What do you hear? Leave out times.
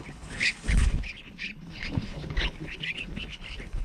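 A flock of crested finchbills calling with many short, harsh chirps and chatters.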